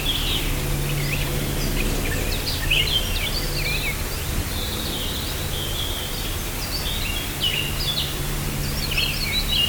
Walking uphill the forest path. Listening to the sound of the valley as a plane crosses the sky. Recorded in early spring in the early evening.
Hoscheid, Talklang
Den Waldweg hinauf gehend. Auf das Geräusch des Tales lauschend, als ein Flugzeug am Himmel fliegt. Aufgenommen im frühen Frühling am frühen Abend.
Hoscheid, bruit de la vallée
En montant le chemin de forêt vers la colline. Écoutons le bruit de la vallée tandis qu’un avion traverse le ciel. Enregistré au début du printemps en début de soirée.
Projekt - Klangraum Our - topographic field recordings, sound objects and social ambiences